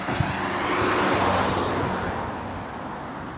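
A car driving past on the road, its tyre and engine noise rising as it nears, loudest about a second in, then fading as it goes away.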